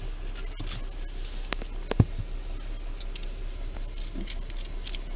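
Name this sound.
hand tool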